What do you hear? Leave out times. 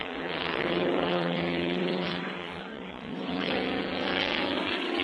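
Cap-21 aerobatic monoplane's propeller engine running in flight, its note shifting in pitch several times while the sound swells and fades as the plane manoeuvres.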